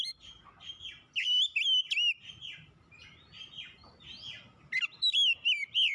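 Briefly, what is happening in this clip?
Oriental magpie-robin (kacer) singing.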